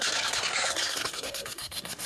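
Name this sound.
firework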